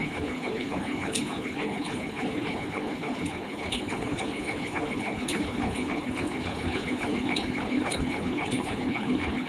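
Scattered small clicks and chewing from someone eating by hand from a plate, over a steady mechanical hum with a faint regular ticking.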